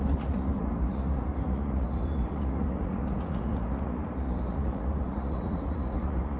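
Outdoor rooftop ambience: a steady low rumble, with faint high chirps of small birds here and there and a short falling trill near the end. A few light taps come through, from pigeons pecking at seed.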